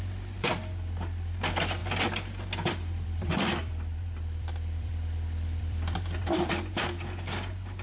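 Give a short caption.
Excavator engine running with a steady low drone, while the bucket scrapes and moves rocks, giving frequent sharp knocks and clatters at irregular intervals.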